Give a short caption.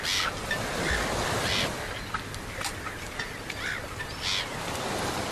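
Outdoor stream ambience: a faint steady wash of moving water with irregular bird calls over it.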